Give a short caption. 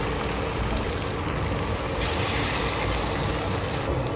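Egg-battered eggplant frying in hot oil in a pan on an induction cooktop, sizzling steadily.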